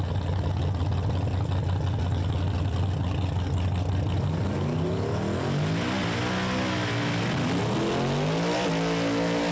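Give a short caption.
A loud steady drone with a hiss for most of the stretch.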